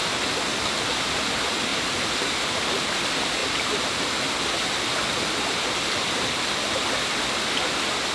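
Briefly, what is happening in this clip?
Shallow stream flowing steadily, an even rushing of water.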